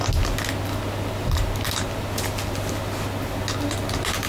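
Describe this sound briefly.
Hard plastic model-kit parts clicking and tapping together as a figure is handled and its pieces pushed into place, in scattered single clicks and short quick clusters, with a few dull thumps. A steady low hum runs underneath.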